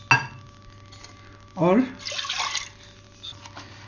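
A sharp metallic clink on the metal pressure-cooker pot, then a brief splash of water poured in over soaked red lentils a little past halfway.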